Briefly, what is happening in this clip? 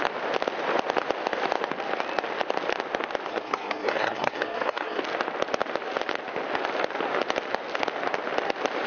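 Fireworks display: a rapid, continuous barrage of bursts and crackling, with no break.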